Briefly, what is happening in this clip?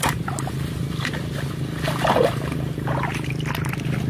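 Water sloshing and splashing as a person wades through a shallow pond, with several sharper splashes and clicks.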